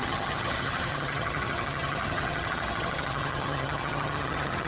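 KTM 390 Adventure's single-cylinder engine idling steadily, amid other idling traffic.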